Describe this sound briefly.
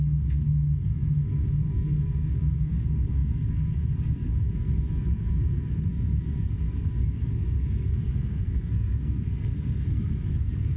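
Steady loud rumble of an airliner cabin in flight, engine and airflow noise heard from a window seat, with a faint steady whine over it.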